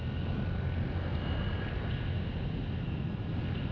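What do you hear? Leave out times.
Wind rushing over the microphone on a small motorcycle at road speed.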